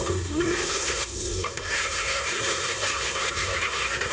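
Butter sizzling as it melts in a hot aluminium pot, stirred with a metal spoon against the pot.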